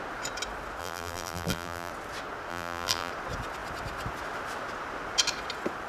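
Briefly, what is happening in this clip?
Scattered light metallic clicks and scrapes as steel studs are handled and threaded by hand into an aluminium engine block, over a steady hiss.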